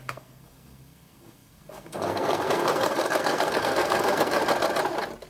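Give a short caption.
Electric household sewing machine stitching down a narrow folded hem in thin cotton.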